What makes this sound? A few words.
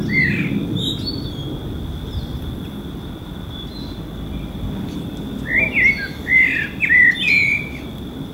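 bird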